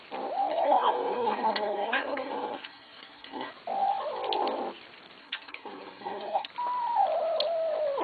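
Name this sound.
kitten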